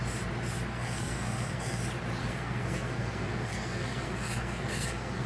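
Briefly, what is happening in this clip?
Wooden graphite pencil sketching on paper: quick runs of short strokes, over a steady low hum.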